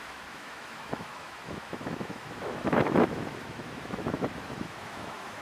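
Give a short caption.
Street traffic on a wet road.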